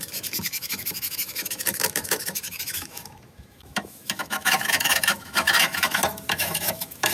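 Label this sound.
scraper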